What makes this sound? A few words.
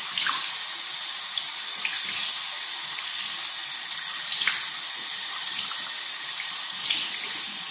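water tap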